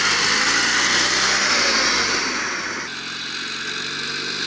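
Homemade tractor's two-cylinder VAZ Oka car engine running steadily as the tractor drives off; the sound turns suddenly quieter a little before three seconds in.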